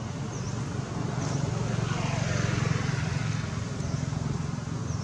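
A passing vehicle's engine drone that swells toward the middle and then eases off, its pitch falling as it goes by.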